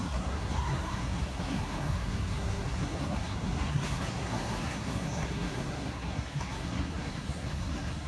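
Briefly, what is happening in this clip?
Freight train's covered hoppers and loaded lumber flatcars rolling past at close range: a steady, heavy rumble and clatter of steel wheels on the rails.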